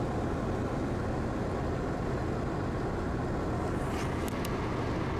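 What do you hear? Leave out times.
Steady in-cabin drive noise of a car cruising at motorway speed: a constant low engine drone under even tyre and road noise.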